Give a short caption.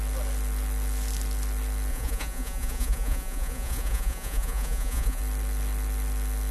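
Steady low electrical mains hum on the recording.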